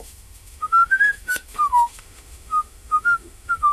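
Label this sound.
whistling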